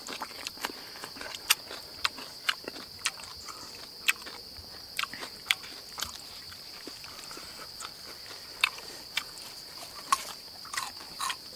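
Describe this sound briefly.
Close-up eating sounds of cooked snake meat being bitten and chewed: many short crunches and mouth smacks, irregular and spread through the whole stretch. Under them runs a steady high-pitched insect drone.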